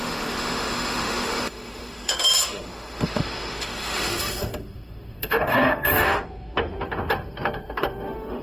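A steady machine hum cuts off suddenly about one and a half seconds in. It is followed by scattered metallic clinks and knocks of tools and metal parts being handled, with a run of small taps near the end.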